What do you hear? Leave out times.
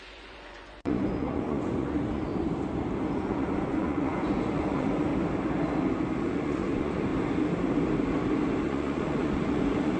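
Metro train pulling into an underground station: a loud steady rumble of wheels on the rails, with the electric traction motors' whine falling in pitch as it brakes.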